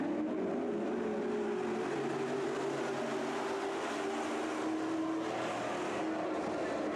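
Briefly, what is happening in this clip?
A field of Super Stock dirt-track race cars' V8 engines running hard together.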